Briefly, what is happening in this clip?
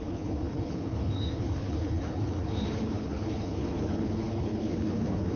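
Fishing boat's engine running at sea, a steady low drone.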